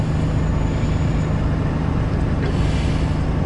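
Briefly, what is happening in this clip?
Volkswagen Golf 6 2.0 TDI four-cylinder turbodiesel idling, a steady low hum with a constant drone.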